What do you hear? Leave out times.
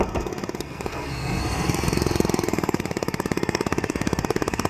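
Corded Makita electric demolition hammer breaking up asphalt along a bridge expansion joint.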